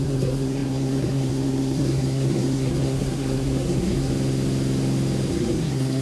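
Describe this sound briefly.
Beechcraft A36 Bonanza's six-cylinder piston engine and propeller running steadily at high power for takeoff, a loud even drone heard inside the cabin.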